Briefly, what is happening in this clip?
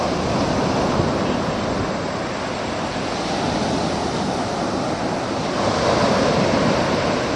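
Ocean surf breaking on a shore.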